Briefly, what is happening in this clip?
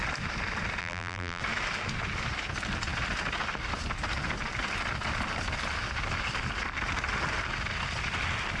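Mountain bike ride down a dirt trail at speed: a steady rush of wind on the microphone mixed with tyre noise from the ground.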